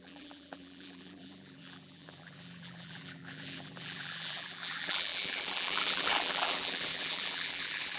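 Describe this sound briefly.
Air hissing out of a lawn mower tire's valve stem with the valve core being removed.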